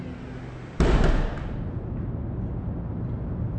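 A sudden loud boom about half a second in, fading into a steady low rumbling noise.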